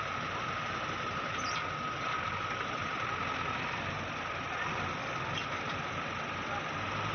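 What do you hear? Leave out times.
Diesel engine of a JCB 3DX backhoe loader running steadily.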